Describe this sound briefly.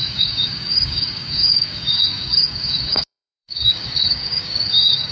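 Night crickets chirping in a rapid, even, continuous rhythm.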